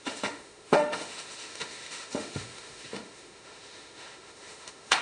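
Handling noises at a workbench: a clutch slave cylinder and shop towel knocking and clattering in a metal drain pan. The knocks are irregular, the loudest about a second in and another sharp one near the end.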